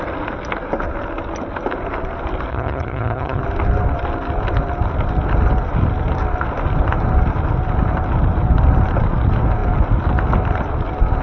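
Wind rumbling on the microphone and road noise from a moving e-bike, with a faint steady whine from about one and a half seconds in.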